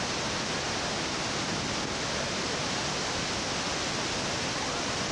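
Iguazu Falls, a wide curtain of waterfalls pouring over a cliff edge into a gorge: a loud, steady rush of falling water.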